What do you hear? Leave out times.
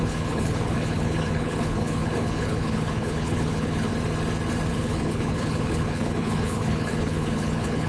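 Zetor 7011 tractor's four-cylinder diesel engine running steadily at an even speed, heard from inside the cab.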